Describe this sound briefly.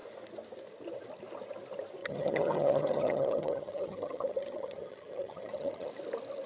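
Scuba diver's breathing heard underwater.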